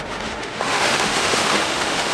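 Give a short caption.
Nylon tarp rustling and swishing as it is pulled and draped over a pole frame, in several swells of noise.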